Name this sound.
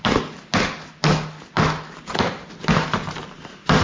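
bike wheel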